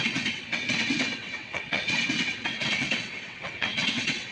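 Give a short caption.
Indian Railways WAP-7 electric locomotive and its long rake of passenger coaches passing close by at speed.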